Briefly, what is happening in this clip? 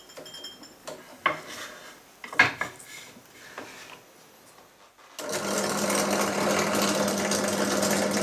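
Scattered clicks and knocks of tools and wood being handled on a workbench.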